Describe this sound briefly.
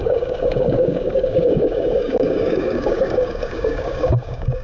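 Muffled water sloshing and gurgling, recorded with the camera under water.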